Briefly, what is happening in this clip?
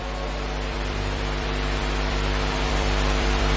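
Steady electrical hum with hiss from the sound system, slowly getting louder.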